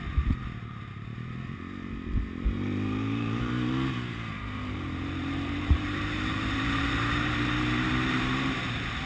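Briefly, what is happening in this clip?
Honda CB 250 RS single-cylinder four-stroke motorcycle engine pulling under throttle, its pitch rising and dropping back several times as the rider works through the bends.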